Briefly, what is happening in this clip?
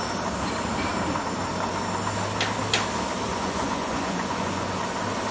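Steady hum and rumble of workshop machinery running.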